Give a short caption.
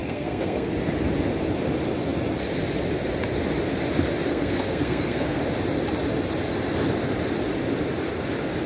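Surf breaking on a sandy beach: a steady wash that swells and eases.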